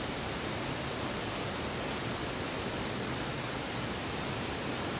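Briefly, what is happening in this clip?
A high waterfall in spate, swollen with muddy runoff, pouring over its drop: a steady, unbroken rush of water.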